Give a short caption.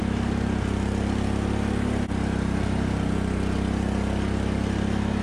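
Cub Cadet riding lawn tractor's engine running steadily as the tractor drives along.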